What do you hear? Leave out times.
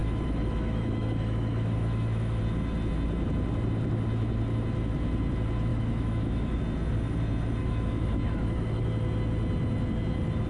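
Bell UH-1 Huey helicopter heard from inside the cockpit in low flight coming in to land.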